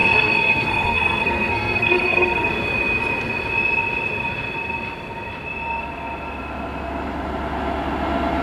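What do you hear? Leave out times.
Loaded coal hopper cars rolling through a curve with a steady high-pitched wheel-flange squeal over the rumble of the wheels.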